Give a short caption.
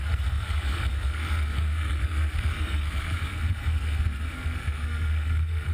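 Arctic Cat snowmobile engine running at speed, with wind buffeting the microphone.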